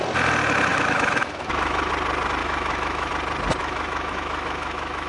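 Tractor engine idling with an even low chug, the running sound that goes with the mini tractor.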